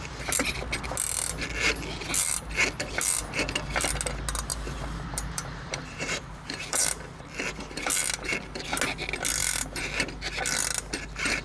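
Ratchet wrench clicking in short, irregular runs as it turns the caging bolt of an air brake spring chamber (piggyback), winding back its power spring.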